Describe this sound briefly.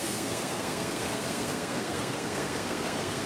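Steady loud hiss of air in a car-body paint booth, from spray guns and the booth's air flow.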